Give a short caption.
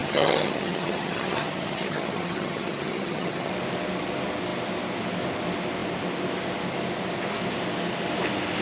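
Gogopress 600-GP rotary heat press running: a steady mechanical hum with a constant thin high-pitched whine and a few faint clicks.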